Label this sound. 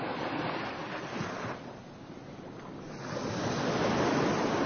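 ocean waves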